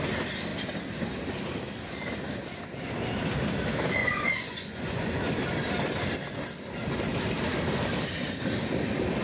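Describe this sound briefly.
A freight train's boxcars rolling steadily past, steel wheels rumbling and clacking on the rails.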